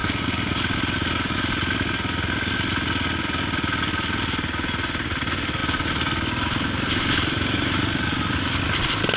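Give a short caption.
Sport ATV engine, a Honda TRX450, running under the rider along a dirt trail, its steady drone broken by throttle surges.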